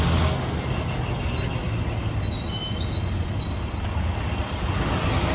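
Full-size school bus engine running steadily with a low rumble as the bus moves across a parking lot.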